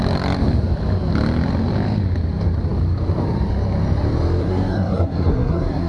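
Can-Am Outlander Max 1000 ATV's V-twin engine running under way, its pitch rising and falling with the throttle, with a thin steady high whine over it.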